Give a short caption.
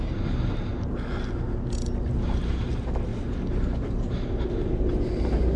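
The sportfishing boat's machinery running with a steady low hum.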